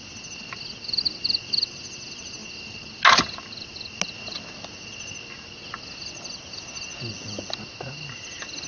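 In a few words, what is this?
air rifle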